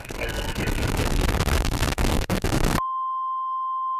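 A loud static-like hiss swells over about three seconds, with a few crackles near its end, then cuts suddenly to a steady, pure test-tone beep of the kind played with colour bars.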